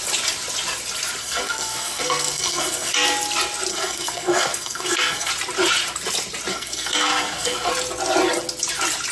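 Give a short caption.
Beef broth poured into a hot skillet of gravy and stirred in.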